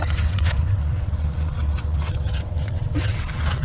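Small cardboard box being handled and scratched with a ballpoint pen tip as a hole is worked into it: faint scattered scrapes and light clicks over a steady low rumble.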